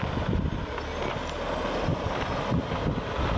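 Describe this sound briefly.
Peterbilt 389 truck tractor's diesel engine running as the truck drives slowly across gravel.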